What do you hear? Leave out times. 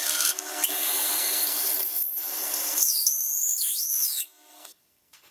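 Wood lathe running while a twist drill bit held in a drill chuck bores into a walnut pen blank spinning in the lathe chuck.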